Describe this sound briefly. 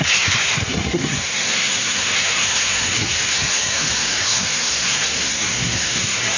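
Heavy rain pouring down in a storm with gusty wind, the gusts buffeting the microphone in low rumbling surges.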